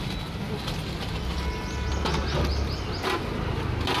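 Busy street-food stall ambience: a steady low traffic hum, with a few sharp clinks of steel serving ladles and pots in the second half.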